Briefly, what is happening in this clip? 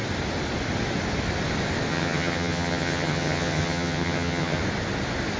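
Sea surf washing steadily on a rocky coast, mixed with wind.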